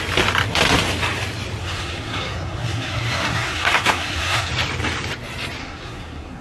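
Clear plastic stretch wrap crinkling and rustling as it is pulled and handled on a large picture frame, in a few short bursts about half a second in and around three and a half seconds in, over a steady low hum.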